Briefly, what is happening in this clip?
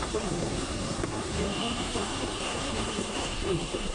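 S15 class 4-6-0 steam locomotive 506 working hard up a steep gradient.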